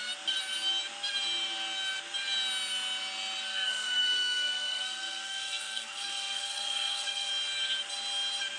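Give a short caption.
Electric plunge router running at speed, its spinning bit cutting a shallow pocket into a block of pale wood. The motor makes a steady high whine that sags a little in pitch as the bit takes load, over the rasp of the cut.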